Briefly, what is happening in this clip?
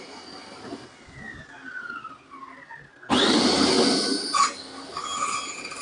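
Fixman compound miter saw's motor spinning down with a falling whine.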